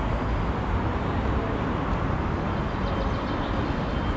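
Steady city street noise: a continuous rumble and hiss of traffic passing.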